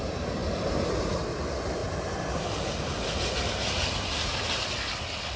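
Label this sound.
jet airliner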